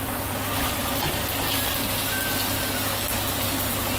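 Pork and onions in soy sauce and mirin sizzling gently in a nonstick frying pan as they are stirred with wooden chopsticks. A few sharp clicks of the chopsticks against the pan, the loudest about a second in.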